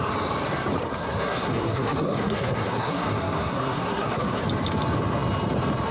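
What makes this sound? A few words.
electric dirt bike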